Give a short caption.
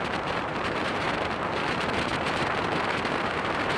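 Steady wind noise on the microphone of a camera on a motorcycle riding at road speed, a constant rushing with no distinct engine note.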